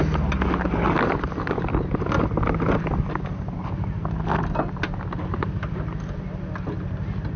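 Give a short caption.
The aerial work platform's engine runs with a steady low hum.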